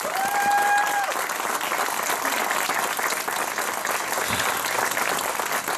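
Crowd applauding, a dense steady patter of many hands clapping. Two short steady high tones sound over it in the first second or so.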